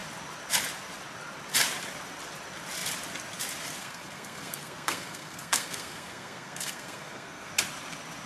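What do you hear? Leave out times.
Knife blade chopping at tree branches.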